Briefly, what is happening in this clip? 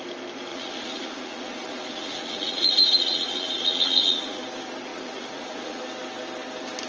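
Metal lathe running with a steady gear hum.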